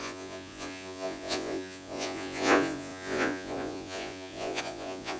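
Hex key working a cap screw in a bracket under a lathe carriage, with scattered clicks and light knocks as the key and parts are handled at an irregular pace.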